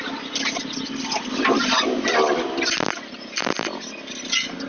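Metal grinding and scraping on the steel rim of a harvester roller, an irregular rasping hiss, with two sharp knocks a little after the middle.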